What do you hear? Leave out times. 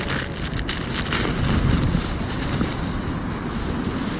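Wind buffeting the microphone, a steady low rumble with hiss, with scattered faint clicks and rustles.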